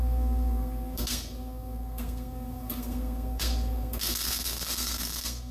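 MIG welder arc spitting and sputtering on sheet steel: four short zaps about a second apart, then a longer burst of about a second and a half. The welder is running without its shielding gas turned on, which causes the sputter.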